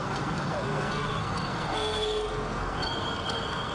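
Loud, steady street noise of a busy, narrow old-city bazaar lane: motor traffic and mingled voices, with a brief horn-like tone about two seconds in.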